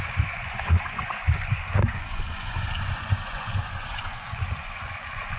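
A shallow stream running over rocks, with a hand splashing and digging among the stones under the water and irregular low thumps.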